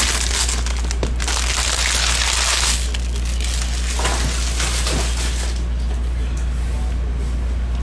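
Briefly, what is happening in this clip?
Plastic wrappers of 2019 Bowman Chrome baseball card boxes and packs being crumpled and torn open by hand.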